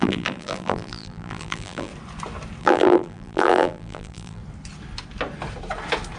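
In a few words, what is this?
impact driver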